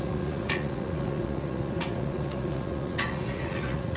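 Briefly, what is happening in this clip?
Noodles and bean sprouts frying in a wok over a steady, loud gas-burner rush with a constant hum.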